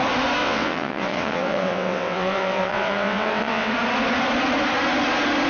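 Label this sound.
race car engine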